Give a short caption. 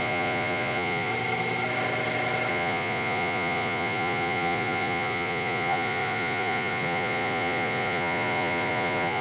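Sherline CNC mill running a simultaneous fourth-axis cut in Delrin.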